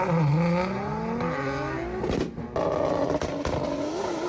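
Tuned drag cars' engines revving at the start line. Revs dip, then climb steadily for about two seconds. After a brief break, an engine is held at high revs with a short wobble.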